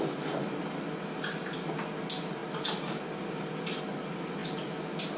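About ten short, sharp clicks and smacks spread through, over a steady low hum: a knife tapping on a wooden cutting board at first, then the wet mouth sounds of chewing a bite of food.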